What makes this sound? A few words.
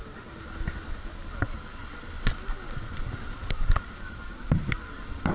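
camera handling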